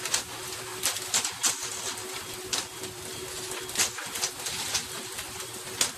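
Steady rush of a fishing boat running through the sea with a faint hum, broken by irregular sharp slaps and clacks as hooked fish hit the deck and the fishing poles knock.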